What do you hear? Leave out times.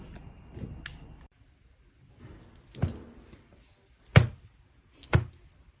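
A short stretch of rustling, handling noise.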